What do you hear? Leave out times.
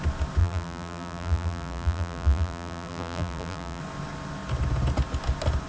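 Typing on a computer keyboard: irregular key clicks and thumps as commands are entered.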